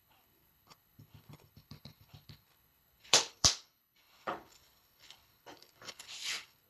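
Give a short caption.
A spice jar of ground nutmeg being handled over a pot: a few sharp clicks.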